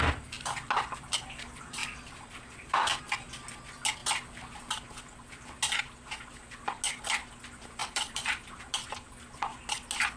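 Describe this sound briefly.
Scattered clinks, taps and scrapes of a spoon and hands against a ceramic bowl and plates as chopped vegetables are mixed.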